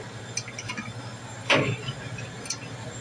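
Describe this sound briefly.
Full aluminium drink cans being handled and set down on a wire shelf of a drinks cooler.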